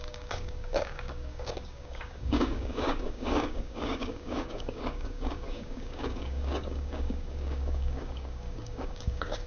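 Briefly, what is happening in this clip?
Crunching and chewing of a crisp Ülker Taç salted cracker bitten off and eaten, a run of short crackly crunches throughout.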